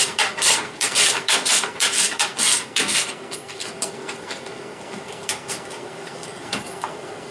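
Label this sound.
ratchet wrench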